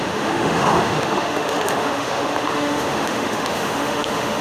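Ford Ranger Raptor pickup engine running at low revs as the truck crawls over a rough dirt track, with scattered sharp clicks and crunches of stones under the tyres.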